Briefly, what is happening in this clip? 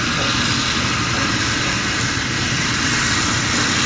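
Water hissing steadily from a kitchen faucet's pull-out sprayer as it rinses a wet cat's fur, splashing into the sink. The spray shifts a little in strength as it moves over the cat.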